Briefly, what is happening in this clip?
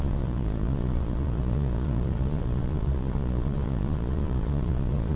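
Cabin noise of a 2006 BMW 118i at a steady cruise of about 200 km/h. Its 2.0-litre four-cylinder petrol engine runs at high revs under wind and tyre rush.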